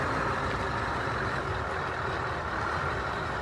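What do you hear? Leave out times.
Scania R560 truck's V8 diesel engine idling steadily.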